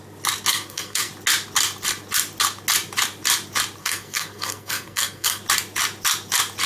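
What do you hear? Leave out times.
Metal spoon clinking against a ceramic bowl as salad is stirred. A couple of clinks come first.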